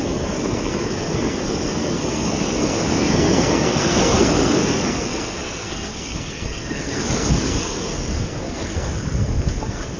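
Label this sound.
surf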